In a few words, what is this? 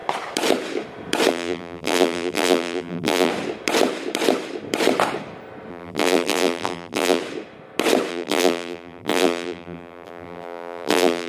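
rifle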